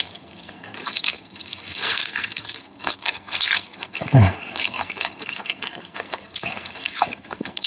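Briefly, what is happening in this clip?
Close-miked chewing and biting of crispy fried chicken wings: irregular crunches and crackles of the coating, with wet chewing in between.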